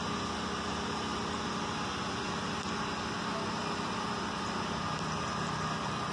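Steady hum and hiss of an engine running at a distance, with two faint ticks partway through.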